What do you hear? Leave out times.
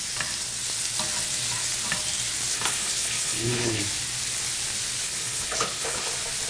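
Shrimp and chopped garlic sizzling steadily in a nonstick frying pan, stirred with a wooden spatula that taps and scrapes against the pan several times.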